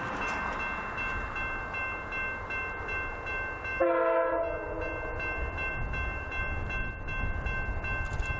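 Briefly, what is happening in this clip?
Amtrak P40DC diesel-electric locomotive approaching with its train, rumbling.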